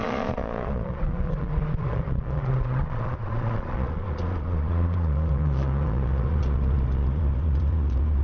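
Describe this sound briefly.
BMW M6 Gran Coupé's 4.4-litre twin-turbo V8 heard at the exhaust while driving: it slows.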